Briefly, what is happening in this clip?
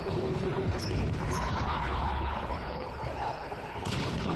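Volleyball rally in a large hall: sharp slaps of hands and forearms on the ball.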